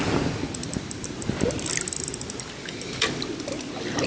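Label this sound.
handling noise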